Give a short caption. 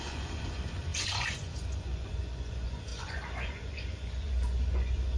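Saucepan of rice, chorizo and freshly added water heating on the hob, bubbling and popping softly, with two brief louder sizzling bursts. A low steady hum runs underneath.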